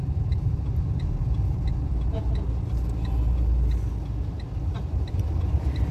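Renault Clio driving slowly, its engine and road rumble heard from inside the cabin. A faint turn-signal ticks evenly, about three times a second, over the rumble.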